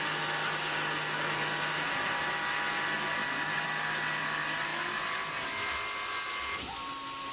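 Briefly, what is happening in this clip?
Tormach CNC mill's spindle running as a roughing end mill cuts pockets in aluminium stock under high-flow flood coolant: a steady whine with several fixed tones over the hiss and splash of coolant.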